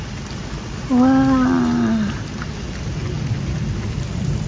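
Steady light rain, an even hiss over the wet road. About half a second in, a voice gives a drawn-out exclamation of awe ("waa") lasting just over a second, sliding slightly down in pitch.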